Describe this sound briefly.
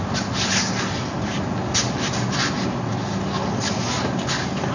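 Swishes and rustles of cloth and bare feet shuffling and sliding on rubber mats as a wooden bokken is swung through a kata, over a steady low hum.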